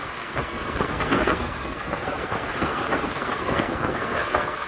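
Wind buffeting the microphone: a gusty low rumble under a steady hiss.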